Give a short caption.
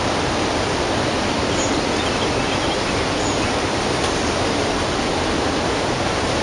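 Steady, even rush of flowing water, with a few faint, short high ticks now and then.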